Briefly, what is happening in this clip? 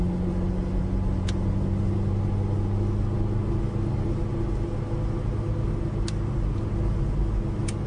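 Car engine running at road speed with tyre and road noise.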